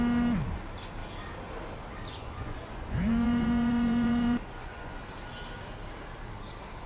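Mobile phone vibrating for an incoming call: two buzzes of about a second and a half each, about three and a half seconds apart, the motor spinning up at the start of each and winding down at the end.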